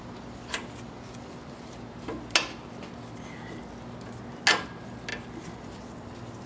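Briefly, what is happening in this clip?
A handful of sharp metallic clinks and taps from caliper bolts being fitted by hand into a rear disc-brake caliper.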